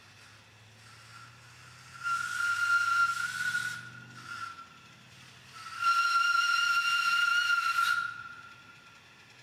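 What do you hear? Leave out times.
Steam whistle of the live-steam model locomotive Waimanalo Sugar Co #3, a steady single-note whistle blown in a long, long, short, long pattern: the grade-crossing signal. A faint low rumble of the approaching engine lies under it.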